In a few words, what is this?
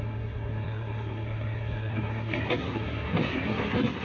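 backhoe loader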